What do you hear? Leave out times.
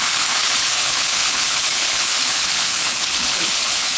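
Food frying in a skillet: onions and garlic sizzling while a utensil clicks and scrapes against the pan.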